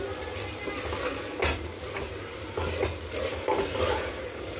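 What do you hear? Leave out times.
Wooden spatula stirring vegetables and spiced masala in a pressure cooker, the mixture sizzling as it is sautéed, with the spatula knocking against the cooker now and then.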